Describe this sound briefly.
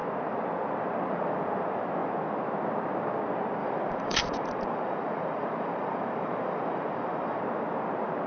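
Handgun shots in a film soundtrack.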